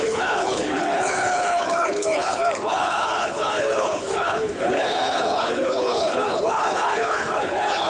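A large crowd of many voices shouting together, loud and sustained.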